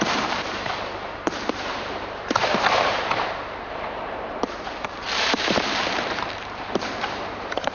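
Firecrackers going off in waves of rapid crackling pops, with single sharp bangs scattered between the waves.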